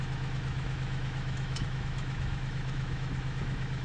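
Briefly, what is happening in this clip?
Compact tractor engine idling steadily.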